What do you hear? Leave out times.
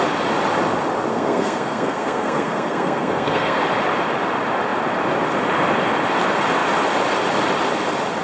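Heavy storm surf breaking and washing up the beach, heard right at the water's edge.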